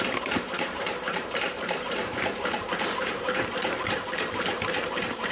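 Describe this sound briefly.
Homemade Stirling engine running on the heat of a wood stove, its crank and linkage working a magnet through a shaker-flashlight coil with a steady, rapid mechanical clatter.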